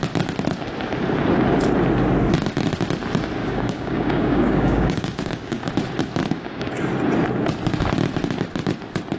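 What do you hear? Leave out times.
Aerial fireworks display: a rapid series of sharp bangs from shells being launched and bursting.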